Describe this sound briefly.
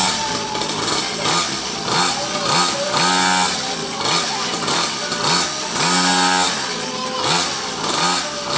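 Lenka 50cc single-cylinder two-stroke mini dirt bike engine running, revved again and again with the throttle, each rev rising and falling in pitch.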